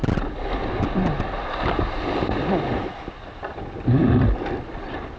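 Wind buffeting the microphone and water rushing past the hull of an RS600FF hydrofoil dinghy under sail. There is a sharp knock about two and a half seconds in, and a louder low rush of wind and water about four seconds in.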